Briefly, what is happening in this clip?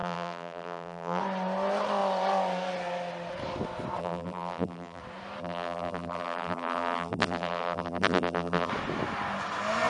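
Historic rally car engines at full throttle on a hillclimb. One car is loud and close, its revs rising and dropping through quick gear changes.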